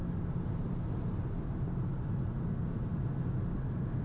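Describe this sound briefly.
Cabin noise of a 2022 Fiat 500 1.0 Hybrid cruising at motorway speed: a steady low drone from its three-cylinder engine, blended with road noise from its Kumho all-season tyres and wind noise. The sound holds level, with no gear changes or other events.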